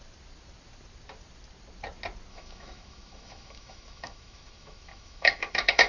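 Small plastic clicks and taps of a SATA cable connector being worked into a motherboard's SATA port inside a PC case. The taps are sparse at first, then a quick cluster of sharper clicks comes near the end.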